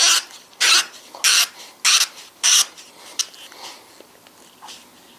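Five rhythmic rubbing strokes, about one every 0.6 s, from hand work on the Vespa GTS300's old rear shock absorber mounting as the rubber bushing is worked off. A single sharp click follows about halfway through.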